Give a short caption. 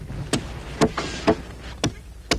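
Hatchet chopping at an upright wooden pole.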